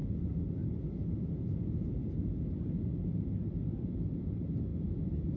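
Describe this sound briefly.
Steady low rumble of an airliner's engines and rushing air, heard from inside the passenger cabin, with no change in pitch or level.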